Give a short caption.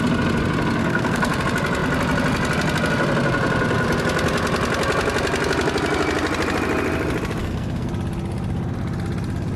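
Single-cylinder diesel engine of a two-wheel walking tractor running steadily under load as it hauls a loaded trailer through mud, growing louder as it approaches.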